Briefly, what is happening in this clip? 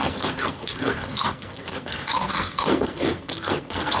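Crisp fried papad being chewed by two people and broken up by hand on their plates.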